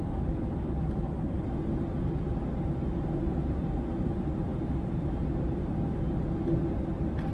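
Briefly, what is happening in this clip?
Steady cabin noise of a jet airliner in cruise: an even rumble of engine and airflow with a constant low hum.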